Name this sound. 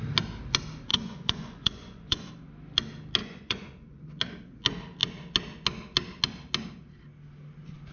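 hammer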